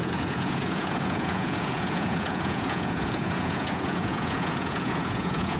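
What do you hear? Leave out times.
Massey Ferguson 35 tractor running and driving a Bamford Wuffler hay turner through its PTO shaft. It makes a steady loud mechanical din with a low rumble and constant rattling ticks from the machinery and hay.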